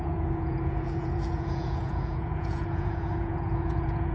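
Norfolk Southern freight train's diesel locomotive moving slowly up the track, its engine a steady low rumble with a steady hum.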